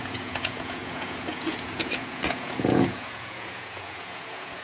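Small clicks and handling noise as modem cables and plugs are handled, with one sharp click about two and a half seconds in and a brief low sound just after. A faint steady hum lies underneath.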